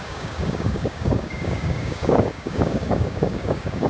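Wind buffeting the microphone in irregular gusts over the steady wash of ocean surf breaking on rocks.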